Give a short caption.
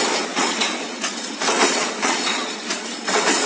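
Fully automatic saw blade machine running.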